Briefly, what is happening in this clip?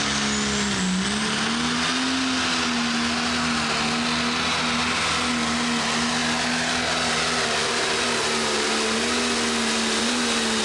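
Pro Stock pulling tractor's turbocharged diesel engine running flat out through a pull, its pitch holding steady with slight wavering.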